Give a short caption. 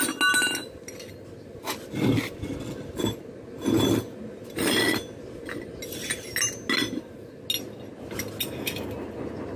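Hand hammer striking a flat steel strip on a small bench anvil.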